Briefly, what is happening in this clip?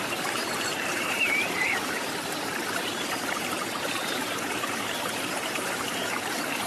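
A shallow rocky river flowing steadily over stones, a constant trickling and running of water. A few short high notes stand out now and then.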